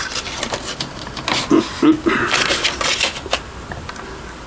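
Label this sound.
hand tools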